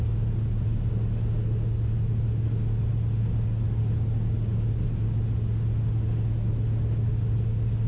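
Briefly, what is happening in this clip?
Inside the cabin of a 1990 BMW E30 M3 cruising at highway speed: the S14 four-cylinder engine drones at a steady pitch under road and wind noise.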